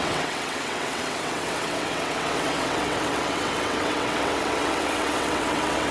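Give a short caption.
Wood-Mizer LT50 Wide portable sawmill running hard at full speed, steady.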